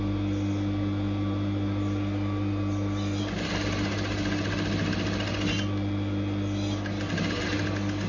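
Sewing machine stitching fabric strips onto a door mat's thick cloth base, over a steady hum. It starts stitching at a rapid, even rate about three and a half seconds in, pauses briefly, then stitches again until near the end.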